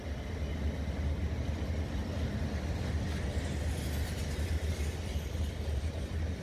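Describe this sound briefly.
A train running past at close range.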